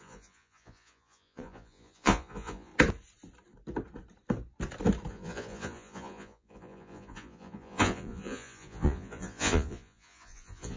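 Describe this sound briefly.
A cardboard box being opened by hand: irregular crackles, scrapes and knocks of the cardboard flaps and packing tape.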